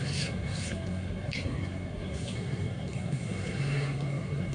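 Soft wet squishing and smacking of eating curry and fish by hand, with one sharp click about one and a half seconds in, over a steady low hum.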